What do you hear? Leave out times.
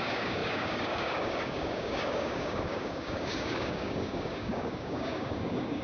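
Military jet taking off.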